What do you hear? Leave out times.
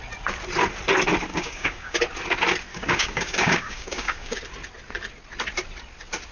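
Light, irregular clicks and taps of a nut and bolt being tightened on a child's tricycle footrest bracket.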